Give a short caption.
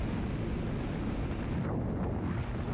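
Heavy wind noise buffeting the camera microphone on a moving motorcycle, with the motorcycle engine's steady drone underneath.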